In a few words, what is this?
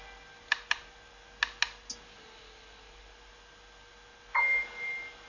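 chime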